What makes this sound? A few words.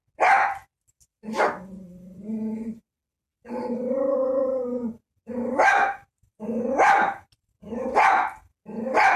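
dog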